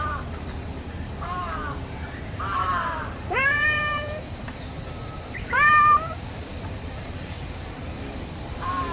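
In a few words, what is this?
cat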